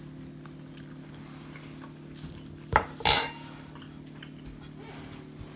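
Metal cutlery clinking against a ceramic plate: a sharp click about two and a half seconds in, then a short ringing clink.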